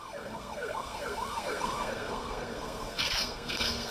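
Emergency-vehicle siren in a quick rising-and-falling wail, about two cycles a second, fading out after about three seconds. Then a few sharp bangs, the loudest just before the end.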